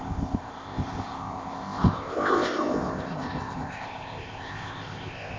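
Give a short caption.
Large-scale model Gee Bee R2's Moki 400 radial engine running at speed overhead.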